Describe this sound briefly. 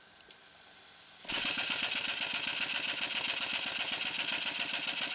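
Clarkson model double-acting vertical steam engine, running on compressed air, starting up: a faint hiss as the air comes on.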